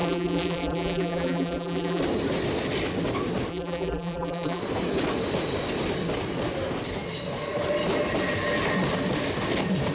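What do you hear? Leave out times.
A moderate, even rumble of distant trains moving around the station.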